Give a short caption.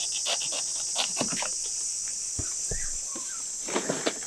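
Insects chirring steadily in a high, even band, with irregular rustles and clicks from large leaves being handled and footsteps on dry leaf litter.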